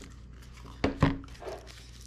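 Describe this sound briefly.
Small cardboard product boxes being handled and opened: light rustling and scraping of card and packing.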